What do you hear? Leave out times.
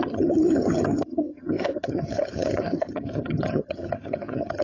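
Underwater sound picked up by a phone's microphone while snorkeling over a reef: a steady low drone with a dense crackle of clicks throughout.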